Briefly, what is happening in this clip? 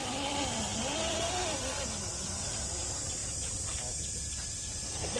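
Electric motor and gear train of a radio-controlled scale crawler truck whining, its pitch rising and falling as the throttle changes.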